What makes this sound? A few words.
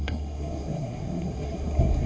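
airsoft pistol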